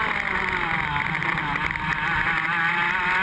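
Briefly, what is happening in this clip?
Iame X30 125cc two-stroke kart engines at racing speed, their pitch repeatedly climbing under acceleration and falling off for corners.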